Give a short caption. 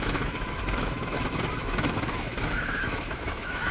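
Roller coaster ride heard from onboard: wind rushing over the camera microphone and the train rumbling along the track, with occasional short shouts from riders.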